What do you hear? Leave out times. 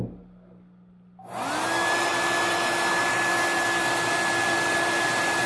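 A sharp knock.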